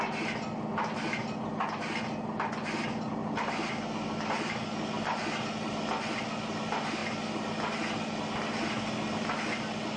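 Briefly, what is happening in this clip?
Automatic zipper-slider assembly machine running.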